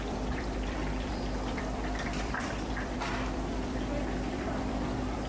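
Battered fritters deep-frying in a large wok of hot oil, a steady sizzle, with a metal skimmer clinking against the wok twice around the middle. A steady low hum runs underneath.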